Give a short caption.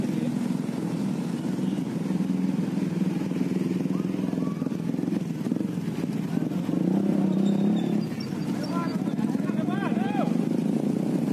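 Motorcycle engines running and passing along a street, a steady low hum throughout, with people's voices calling out over it.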